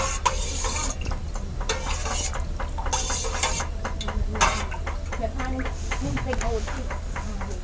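Metal spoon stirring liquid in a stainless steel pot, with a run of light, irregular clicks where it knocks against the pot's sides.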